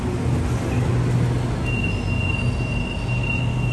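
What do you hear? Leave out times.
Sydney Trains Waratah A-set double-deck electric train arriving and slowing alongside the platform, with a steady low running hum.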